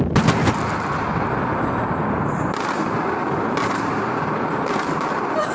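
Explosive demolition charges firing in a building: sharp cracks about two and a half seconds in, another a second later, and a quick cluster near the end, over steady noise.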